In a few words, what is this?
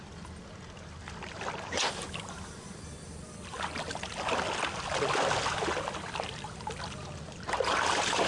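fish splashing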